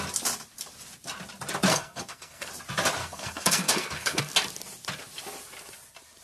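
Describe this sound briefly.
Irregular knocks and rustles of plastic toys being handled and bumped about.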